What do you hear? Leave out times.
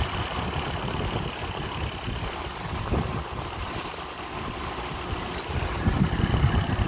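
Twin-tub portable washing machine's spin-dry tub running: a steady motor hum and vibration as it spins water out of the clothes.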